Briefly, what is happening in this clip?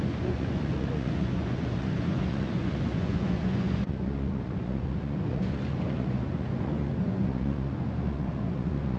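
A steady low motor hum under wind and water noise for most of the clip, broken by a few sudden edits.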